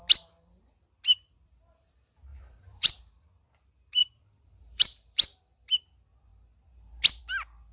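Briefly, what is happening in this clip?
A cucak rawis songbird calling.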